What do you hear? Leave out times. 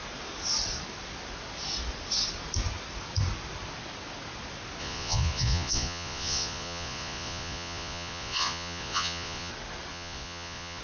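Computer mouse and keyboard clicks, irregular, coming singly and in small clusters, while data is entered and windows are switched on a PC.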